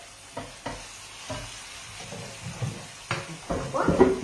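Chopped eggplant flesh frying in oil in a frying pan, with a steady sizzle and a spoon scraping and clicking against the pan as it is stirred. A few louder knocks and clatter of utensils come near the end.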